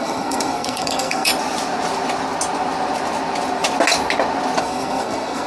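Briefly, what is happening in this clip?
Metal spoon clinking against a ceramic mug: a few light taps.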